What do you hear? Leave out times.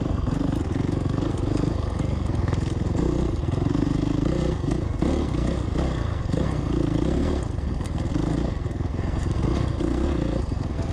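Honda CRF450 four-stroke single-cylinder dirt bike engine running hard under race throttle, its pitch rising and falling constantly as the rider gets on and off the gas, with occasional short clatters.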